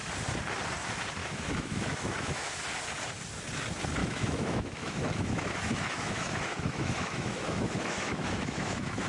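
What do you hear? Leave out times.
Wind rushing over the microphone during a fast ski descent, mixed with the hiss and scrape of skis carving over packed snow.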